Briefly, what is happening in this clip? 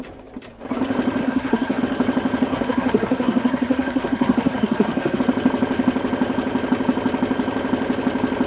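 Domestic sewing machine running at a steady speed, doing free-motion zigzag stitching.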